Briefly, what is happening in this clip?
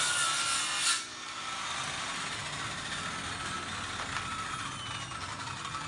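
Handheld electric circular saw cutting through a wooden crate plank.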